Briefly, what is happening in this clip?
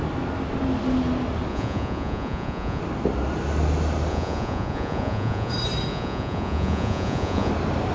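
Steady city street noise from passing traffic, a continuous low rumble with faint rising and falling tones from vehicles going by.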